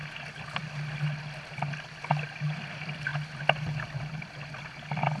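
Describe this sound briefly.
Wake water churning and splashing under a towed boat, over the steady low drone of a boat engine.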